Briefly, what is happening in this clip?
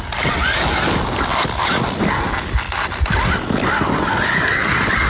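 Traxxas Summit RC monster truck's electric motor whining, its pitch rising and falling with the throttle as the truck climbs over loose dirt.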